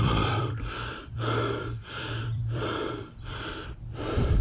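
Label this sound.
breathing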